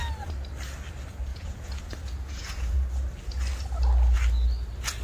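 Domestic cat giving two short meows, one just after the start and another about three and a half seconds in, over a low rumble that is loudest around the second meow.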